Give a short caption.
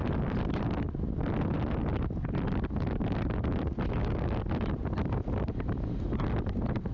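Heavy wind buffeting on the microphone of a camera riding on a road bike going downhill. Frequent irregular knocks and rattles come through it as the bike jolts over potholed asphalt.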